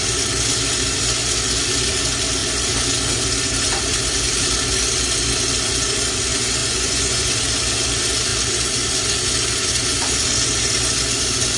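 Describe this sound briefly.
Lampworking bench torch burning, a steady hiss from the flame as glass is worked in it, with a steady low hum underneath.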